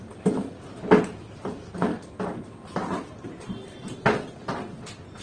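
Two people slurping and chewing egg noodles off forks: a string of short, wet slurps and mouth sounds, about one or two a second, the loudest a little under a second in.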